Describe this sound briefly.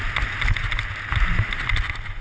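Downhill mountain bike riding fast over a rocky, rooty dirt trail, heard from a helmet camera: wind buffeting the microphone and a rushing of tyres on dirt.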